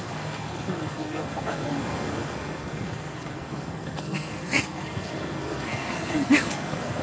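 Sea water washing steadily against the rocks of a jetty, with faint voices in the background. Two brief sharp sounds stand out, about four and a half and about six and a half seconds in.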